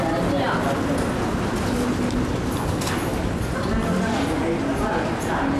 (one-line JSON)
{"title": "Fuxing St., Yonghe Dist., New Taipei City - Walking in the alley", "date": "2011-12-19 17:23:00", "description": "Walking in the alley, a small alley, Traffic Sound, Traditional Market\nZoom H4n + Rode NT4", "latitude": "25.01", "longitude": "121.52", "altitude": "15", "timezone": "Asia/Taipei"}